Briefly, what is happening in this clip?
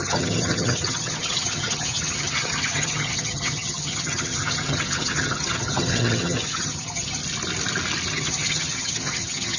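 Electrolux Perfect Wash top-loading washing machine in its rinse, its recirculation jet pouring fabric-softener water steadily down onto the wet laundry.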